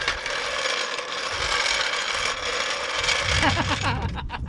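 Steel floor jack rolling on its casters across asphalt, a loud steady grinding rattle that stops about four seconds in. A few clunks follow as the jack is set down by the wheel.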